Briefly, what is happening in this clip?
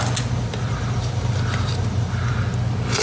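A few small, sharp clicks and taps from the trigger and its spring being worked into place on a Porter Cable FN250C finish nailer.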